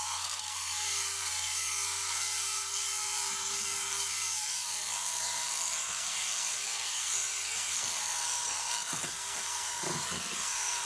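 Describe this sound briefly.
Handypiece Pro portable sheep-shearing handpiece running steadily with a constant buzzing hum as its comb and cutter clip dirty wool from around a sheep's tail and crutch.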